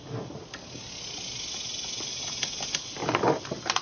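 A high, steady insect buzz swells in about a second in and holds, with a few light clicks and a short rustle as chainsaw parts are handled.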